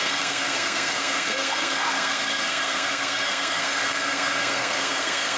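Handheld hair dryer running steadily: an even rush of blown air with a steady high whine from its motor.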